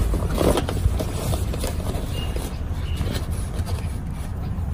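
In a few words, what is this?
paper rustling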